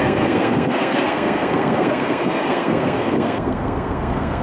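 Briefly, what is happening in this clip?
Nankai electric train passing through at speed.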